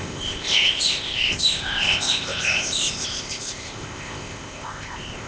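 Small birds chirping in a quick run of short, high chirps for a few seconds over low background rumble. A faint steady ringing tone sets in near the end.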